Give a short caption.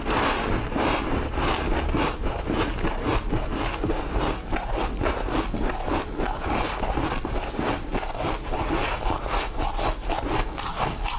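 Crunching of ice being bitten and chewed: bites into a frosty block of ice and the pieces ground between the teeth, a dense, continuous run of crisp cracks and crackles.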